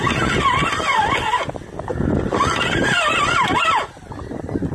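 Fishing reel's drag buzzing as a big fish pulls line off, its pitch sliding up and down with the speed of the run. It comes in two surges with a short break between them.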